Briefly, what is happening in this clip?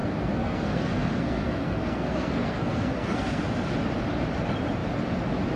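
Double-stack intermodal freight train rolling across a tall steel truss railroad bridge, a steady low rolling noise.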